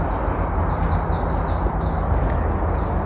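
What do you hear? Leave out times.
A songbird singing two phrases of quick, repeated high notes.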